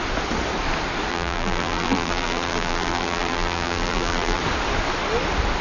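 Small choppy waves breaking and washing up a shallow shore, a steady rushing of water.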